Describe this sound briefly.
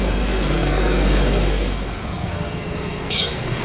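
A vehicle engine idling steadily.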